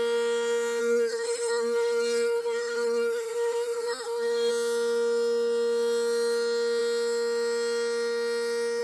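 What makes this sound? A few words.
warning siren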